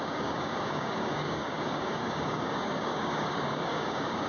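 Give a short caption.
Steady rain falling on a wet balcony table and railing, an even hiss that does not let up.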